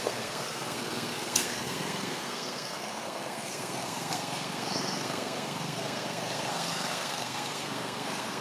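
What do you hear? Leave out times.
Outdoor background ambience.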